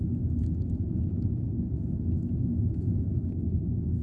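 Steady low rumble of a moving car, engine and tyres on tarmac, heard from inside the car's cabin.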